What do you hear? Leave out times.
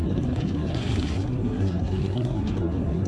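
Steady low rumble of a Boeing 787-8 Dreamliner heard from inside the passenger cabin, with a few faint ticks over it.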